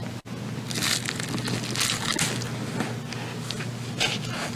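Close handling noise: irregular rustling and crackling with scattered clicks, the sharpest about two and a half seconds in, from hands working at the convertible top's fabric.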